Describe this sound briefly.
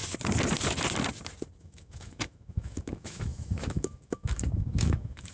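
Rustling, scraping and scattered knocks of a handheld phone being moved around and handled close to its microphone.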